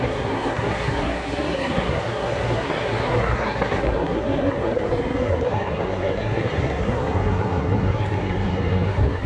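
Steady noise of motorway traffic passing, cars and trucks blending into one continuous sound with a low hum underneath.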